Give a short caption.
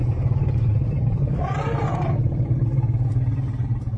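Elephants calling.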